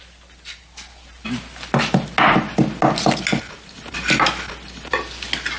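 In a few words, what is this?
cutlery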